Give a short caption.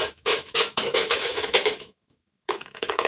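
Wet granules of activated charcoal crunching and rattling as they are spooned and packed into a plastic filter column.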